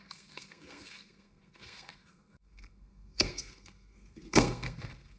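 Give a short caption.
Hands working leather by hand: a series of irregular scraping and rustling strokes as leather pieces, needle and thread, and a zipper are handled, with several sharper scrapes spread through.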